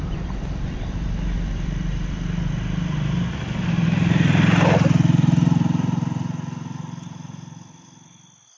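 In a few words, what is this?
vehicle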